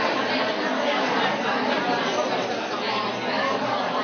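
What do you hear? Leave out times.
Many people talking at once in small-group discussions: a steady hubbub of overlapping conversation with no single voice standing out.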